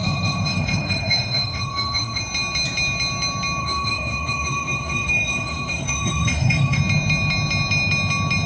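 EMD RS1325 diesel road-switcher running with a steady low engine rumble as it moves slowly, hauling other locomotives, with a steady high tone over the rumble.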